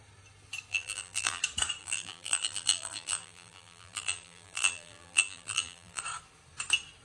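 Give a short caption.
A metal spoon clinking and scraping against the inside of a ceramic mug, scraping out the last of the ketchup.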